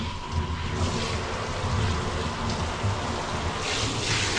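Shower water spraying steadily onto a dog and the shower floor during a dog bath; the spray gets louder about four seconds in.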